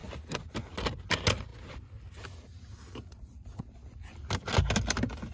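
Hard plastic interior trim panel of a car being handled and fitted: scattered clicks, taps and scrapes of plastic, with a denser run of knocks about four and a half seconds in.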